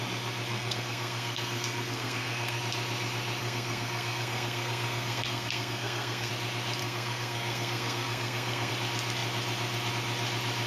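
Kalamazoo 1x42 belt grinder running steadily with a leather honing belt loaded with diamond paste, an even motor hum, with two faint ticks about five and a half seconds in.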